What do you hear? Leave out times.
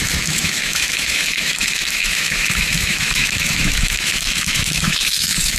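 Wood campfire crackling softly with a steady hiss and scattered small ticks.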